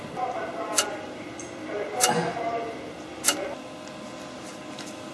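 Three sharp clicks, spaced about a second and a quarter apart, over the steady hum of running radio equipment, with low, indistinct voices.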